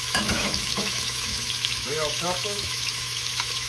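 Diced onions frying in hot oil and rendered chicken fat in a stainless steel stockpot: a steady sizzling hiss with scattered small crackles.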